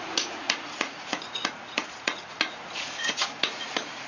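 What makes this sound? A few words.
hand tamper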